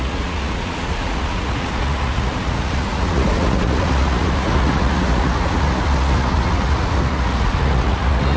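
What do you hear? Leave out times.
Car driving on a wet road: steady tyre hiss and road rumble with wind buffeting the microphone.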